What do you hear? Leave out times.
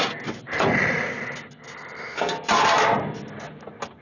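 Sheet-metal stove pipe and combine auger parts being handled.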